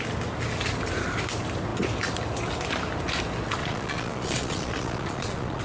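Irregular crackling and snapping of dry leaves and twigs, like footsteps moving through mangrove brush, over a faint steady hum.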